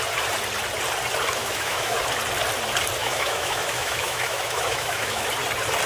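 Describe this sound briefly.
Steady running-water sound, like a babbling stream, unchanging throughout: the masking background bed of a subliminal audio program.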